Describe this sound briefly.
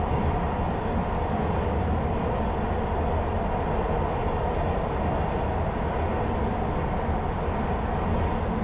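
Steady running noise of a MARTA subway car heard from inside the car: a continuous low rumble with a rushing band of wheel and track noise above it, unbroken throughout.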